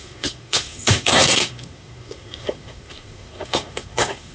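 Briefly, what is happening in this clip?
Plastic Blu-ray case being handled and opened: scattered sharp clicks and taps.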